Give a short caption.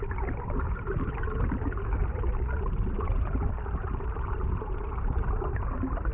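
Bladed jigs being retrieved underwater, their vibrating blades and the water heard through an underwater microphone as a steady, dense noise.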